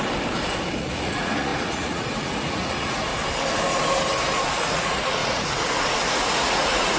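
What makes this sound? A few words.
jet engine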